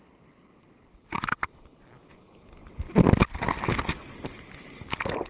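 Surf whitewater splashing and washing over a waterproof action camera mounted on a bodyboard, in bursts about a second in, through the middle, and again near the end, as the camera goes through the foam.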